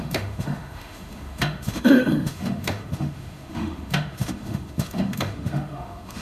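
Automatic blister packing machine running: a steady low hum under repeated sharp mechanical clacks, spaced unevenly. A brief louder burst comes about two seconds in.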